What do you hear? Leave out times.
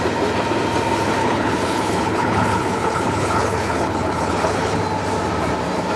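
Freight cars of a long Canadian Pacific train rolling steadily past at close range: a continuous rumble of steel wheels on rail with clicking over the rail joints. Thin wheel squeal comes and goes.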